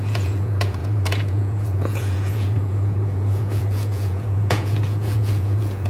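A few light clicks and taps as an upturned plastic cup is pressed and twisted into a slice of bread on a plastic tray, the sharpest a little before four and a half seconds in, over a steady low hum.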